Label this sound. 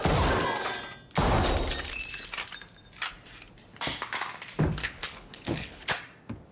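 glass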